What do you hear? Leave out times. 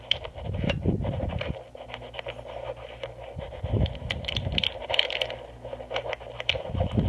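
Amplified scraping and small clicks of a lock pick working the rotors inside an EVVA MCS magnetic lock, picked up by an amplifier pressed against the lock, while a rotor refuses to set.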